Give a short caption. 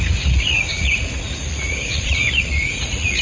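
Small birds chirping with many short, quick calls over a steady high-pitched insect drone and a low rumble.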